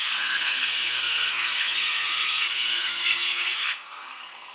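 Angle grinder cutting into the metal outer plate of an antique safe: a loud, steady, high-pitched grinding with a faint motor whine under it. About four seconds in it is switched off and the disc spins down, fading away.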